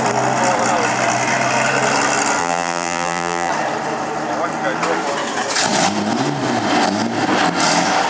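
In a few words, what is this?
car engine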